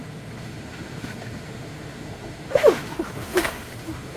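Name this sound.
water splash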